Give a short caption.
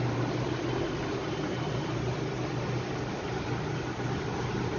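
Steady low mechanical hum with a faint rushing noise over it, unchanging throughout.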